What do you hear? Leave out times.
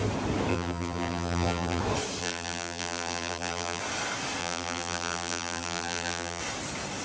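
Sandblasting cabinet in use: the abrasive blast gun hisses steadily as grit strips old paint and rust from a brake caliper.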